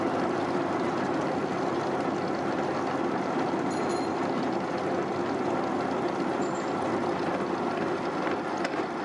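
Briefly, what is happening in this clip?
Gear hobbing machine running steadily as its hob cuts teeth into a stack of steel sprocket blanks under a stream of cutting coolant, with a few light ticks.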